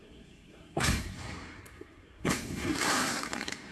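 7-inch canister firework shells going off: two sharp booms about a second and a half apart, the second trailing off over about a second.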